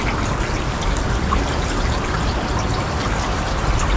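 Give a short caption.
Water rushing steadily.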